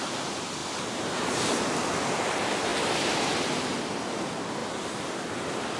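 Ocean surf breaking and washing up a sandy beach, swelling about one and a half seconds in as a wave breaks, with wind noise on the microphone.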